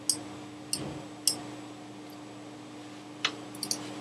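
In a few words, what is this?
computer mouse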